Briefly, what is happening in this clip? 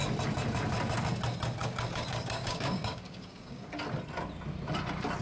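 Hydraulic breaker on a Caterpillar 320D excavator hammering concrete in a rapid, steady stream of blows, over the excavator's diesel engine under load.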